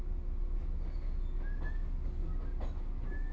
Hukou Township, Hsinchu County - In a local train
In a local train, on the train, Binaural recordings